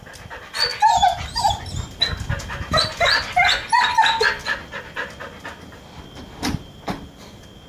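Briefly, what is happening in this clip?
Siberian husky vocalizing in four bouts of pitched, wavering calls with short breaks between them.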